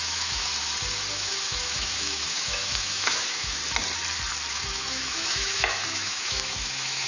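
Chicken, onion and garlic sizzling steadily in oil in a frying pan as tomato paste is stirred in with a spoon. The spoon clicks sharply against the pan about three times, roughly midway.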